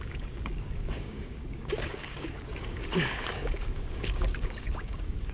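Shallow water sloshing around a wading angler's legs, with scattered small clicks and rustles of hands threading a caught flounder onto an improvised stringer. There is one louder handling sound about halfway through.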